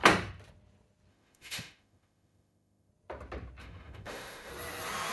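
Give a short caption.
Cordless drill driver driving screws to fix a multipoint lock strip into a UPVC door.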